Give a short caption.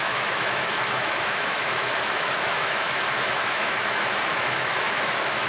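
Hot air rework station blowing a steady, even hiss of air from its handpiece onto a mobile phone's circuit board, with a faint steady whine.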